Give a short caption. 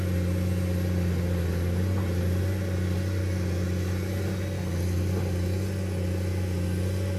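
Komatsu PC210 excavator's diesel engine running steadily as the machine wades through deep floodwater: a constant low drone.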